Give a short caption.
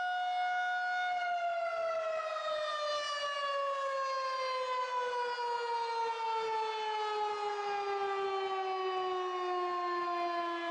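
Federal Signal 2001-SRN rotating electromechanical tornado siren sounding a loud, steady single tone that swells and fades slightly as the horn turns.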